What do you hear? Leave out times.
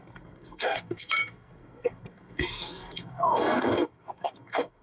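Close-miked eating: loud, repeated slurping of noodles from a bowl of spicy sauce, with wet chewing between slurps.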